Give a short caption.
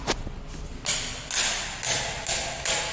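Footsteps on a hard tiled floor, echoing in an empty room: a few light steps.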